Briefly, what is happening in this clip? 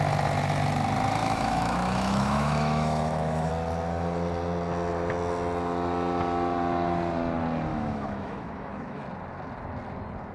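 The large gasoline engine and propeller of a 50% scale clipped-wing Piper Cub RC plane droning in flight.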